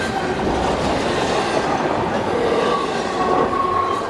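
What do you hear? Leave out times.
Double-stack container train's well cars rolling past: steady noise of steel wheels on rail, with brief high-pitched wheel squeals coming and going.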